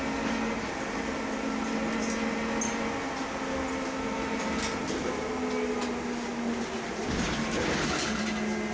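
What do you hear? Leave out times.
Electric traction motor of a MAN Lion's Classic city bus converted from diesel to electric, heard from inside the cabin as the bus pulls away.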